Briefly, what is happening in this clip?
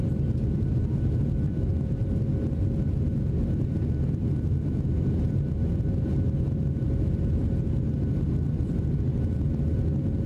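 Boeing 737-700 cabin noise during the climb after takeoff: the CFM56-7B jet engines and rushing air make a steady, loud, low rumble with a faint steady whine on top.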